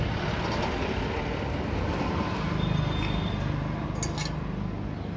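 Low, steady rumble of passing motor traffic that swells a little midway, with a few light metallic clinks about four seconds in as LPG reducer parts are handled over a steel bowl.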